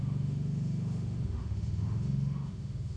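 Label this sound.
engine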